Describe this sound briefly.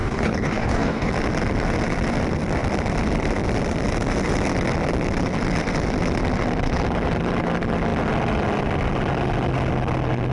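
Snowmobile engine running under way, heard from the rider's seat over a steady rush of wind and track noise.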